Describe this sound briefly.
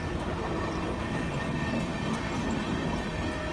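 Passenger train passing close by.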